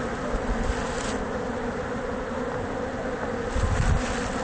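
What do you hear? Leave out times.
A colony of honeybees buzzing steadily over an open hive of comb frames.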